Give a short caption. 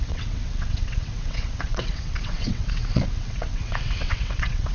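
French bulldog smacking its lips and working its mouth in its sleep.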